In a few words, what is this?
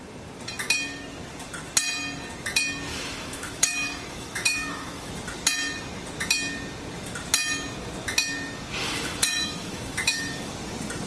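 crossing bell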